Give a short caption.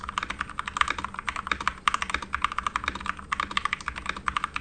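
Mechanical keyboard typing on a GMMK TKL fitted with Zealios V2 tactile switches lubed with Krytox 205g0, its stabilizers clipped.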